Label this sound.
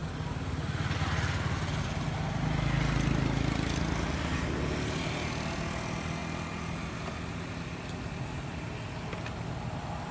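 vehicle engine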